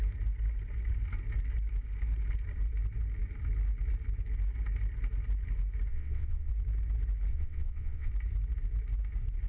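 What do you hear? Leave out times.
Wind buffeting the microphone of a handlebar-mounted camera on a moving bicycle: a loud, steady low rumble, with tyre noise from the snowy road underneath.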